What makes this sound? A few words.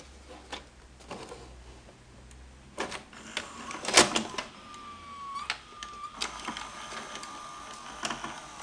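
handling noise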